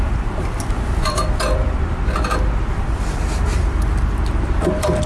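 Scattered light metallic clicks and clinks of pliers against the rear brake caliper and its spring as the spring is worked into place. There are half a dozen separate clinks, some ringing briefly, over a low steady hum.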